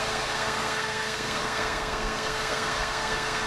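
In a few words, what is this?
air compressor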